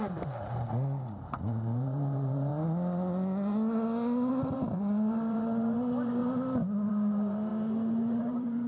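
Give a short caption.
Škoda Fabia S2000 rally car's 2.0-litre naturally aspirated four-cylinder engine at full throttle. It climbs through the gears with quick upshifts, and a few times lifts off and blips the throttle on downshifts for corners before pulling hard again.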